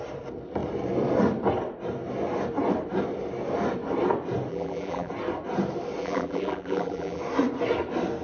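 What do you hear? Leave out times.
A spokescraper scraping English ash with the grain, taking fine shavings: a run of quick, rasping strokes.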